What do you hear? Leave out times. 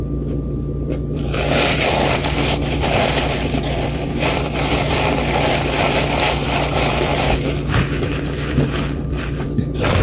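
Close-miked eating of a McDonald's Big Mac.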